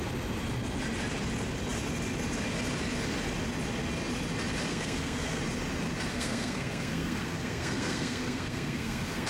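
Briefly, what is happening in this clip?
Union Pacific double-stack container freight cars rolling past close by.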